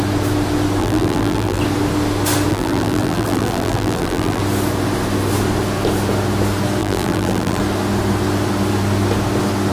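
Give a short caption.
Steady low machine hum of a fan or air conditioner running, even in level throughout, with a few faint clicks of the marker on the whiteboard.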